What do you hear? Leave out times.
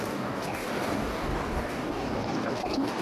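Flowing water.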